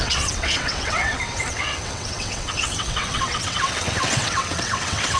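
Rainforest ambience: many short chirping and whistling bird calls, some rising and falling, scattered over a thin steady high tone.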